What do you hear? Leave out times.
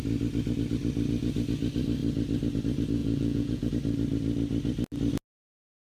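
Kawasaki Z900's inline-four with an SC Project exhaust, cold-started.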